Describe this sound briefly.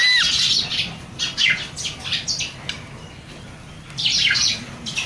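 Black-winged kite chick calling over and over.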